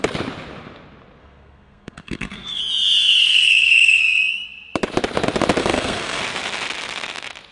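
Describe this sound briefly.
Brothers 'Grand Slam' Category 3 high-noise fireworks firing volley after volley of aerial shots, each a burst of bangs with a crackling tail.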